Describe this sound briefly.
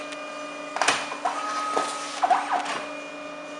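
A HiTi dye-sublimation photo printer running a print job. Its motors whine steadily.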